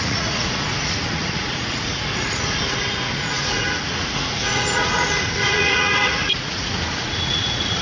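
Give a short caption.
Busy road traffic with vehicle horns honking repeatedly.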